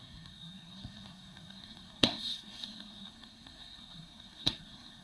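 Two sharp knocks about two and a half seconds apart, over a faint steady hum.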